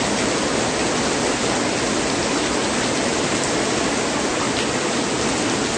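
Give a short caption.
Heavy rain pouring down in a steady, dense hiss, with no thunder claps.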